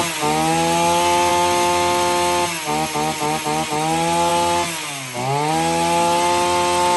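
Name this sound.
brush cutter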